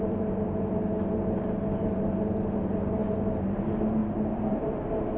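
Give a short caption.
Scania K230UB bus's rear-mounted five-cylinder diesel engine humming steadily at cruising speed, heard inside the passenger cabin over tyre and road noise.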